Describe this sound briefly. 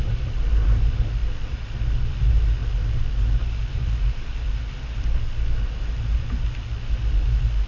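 A low, uneven rumble that swells and fades throughout, with little else audible above it.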